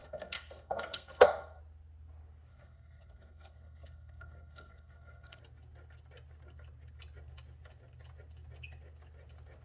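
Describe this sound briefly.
Ratchet wrench with a 13 mm socket clicking as it backs out a motorcycle frame bolt.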